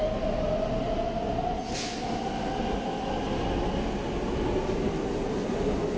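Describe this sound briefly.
A JR West 225 series and 223 series electric multiple unit pulling away from a station. Its traction motors' inverter whine rises in pitch as it gathers speed.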